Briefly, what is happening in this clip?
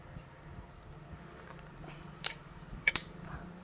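Sharp cracks and clicks of a metal crab cracker squeezing a snow crab leg's shell.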